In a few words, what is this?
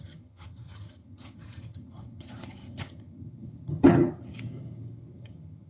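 scissors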